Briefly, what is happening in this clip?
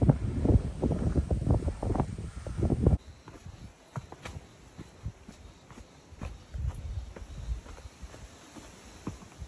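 Footsteps of a hiker in trail running shoes climbing a steep, rocky trail: irregular soft knocks and scuffs.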